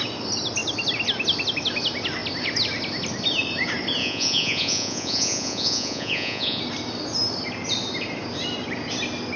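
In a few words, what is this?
birds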